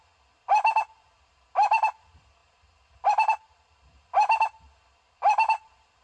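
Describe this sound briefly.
Barbet call.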